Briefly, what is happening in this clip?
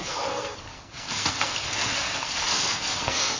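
A man breathing heavily.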